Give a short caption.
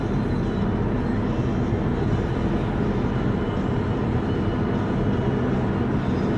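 Car driving at a steady pace: continuous engine and tyre road noise.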